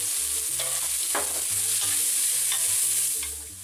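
Sliced leek frying in hot olive oil in a pot, a steady sizzle, with a few short knocks of the leeks being moved about. The sizzle dips briefly near the end.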